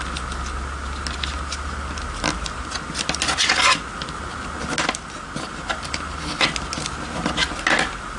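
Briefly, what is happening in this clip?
A sheet of origami paper being folded and creased by hand: crackling rustles and short scratches of the paper.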